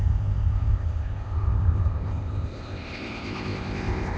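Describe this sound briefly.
Car moving slowly along an unpaved dirt road.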